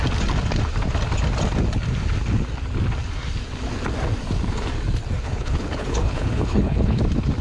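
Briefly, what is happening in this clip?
Wind buffeting the microphone of a mountain bike rider's action camera on a fast dirt-trail descent, with tyre noise and scattered clicks and knocks from the bike over rough ground.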